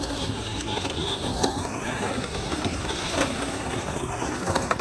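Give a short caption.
ARRMA Mojave 4S RC truck's brushless electric motor and drivetrain whining, rising and falling in pitch as it accelerates and slides on loose dirt, with a few louder bursts.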